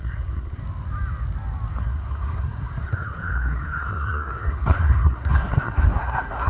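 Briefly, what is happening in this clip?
Electric motor of an E-flite T-28 Trojan RC plane whining steadily in flight and on its landing approach, with birds calling and wind rumbling on the microphone.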